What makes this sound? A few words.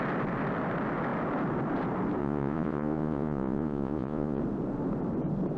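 nuclear explosion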